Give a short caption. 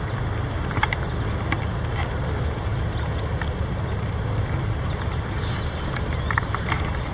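Low, steady rumble of a CSX diesel freight train approaching in the distance, with a few scattered crunching clicks of footsteps on trackside ballast gravel.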